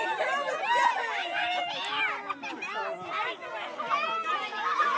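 Several children's voices chattering and calling out at once, overlapping so that no single speaker stands out.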